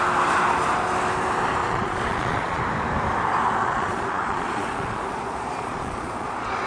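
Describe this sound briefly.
Jet engines of an Airbus A321neo rolling down the runway after landing.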